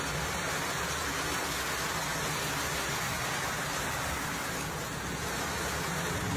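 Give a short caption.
Rough sea and wind against a ship: a steady low wind rumble with waves rushing along the hull.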